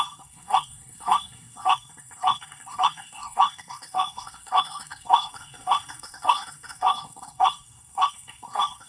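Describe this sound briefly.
Water bird calling.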